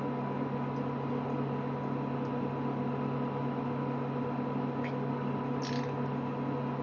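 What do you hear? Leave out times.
A steady appliance hum with several fixed tones, unchanging throughout.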